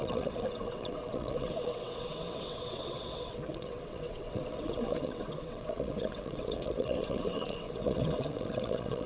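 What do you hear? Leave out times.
Scuba diver breathing through a regulator, heard underwater.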